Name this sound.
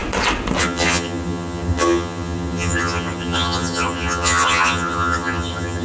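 bottle pouring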